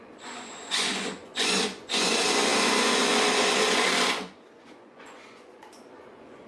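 Milwaukee cordless drill run in a few short bursts, then held steady for about two seconds, recessing a screw hole in a wooden 2x6 box.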